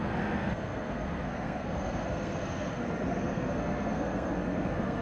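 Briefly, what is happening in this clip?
Jet airliner engines at taxi power.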